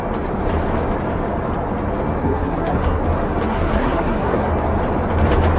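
Steady road noise and low drone inside the cab of a Tiffin Allegro Bus motorhome cruising at highway speed, with a few faint clicks.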